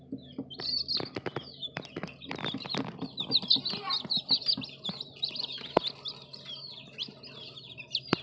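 A brood of young chicks peeping: many short, high cheeps that slide downward in pitch, thickest from about three and a half seconds in. Sharp clicks and rustles come in the first three seconds, over a faint steady low hum.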